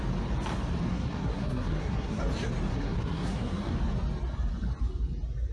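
A steady low rumbling noise with a few short, sharp cracks, the first about half a second in: a chiropractic neck adjustment, the cervical joints popping as the head is set.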